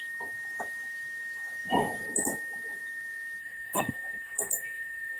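Two pairs of sharp computer mouse clicks, about two and four seconds in, over a faint steady high whine.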